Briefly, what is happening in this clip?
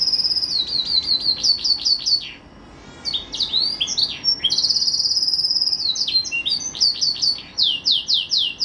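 Green domestic canary singing.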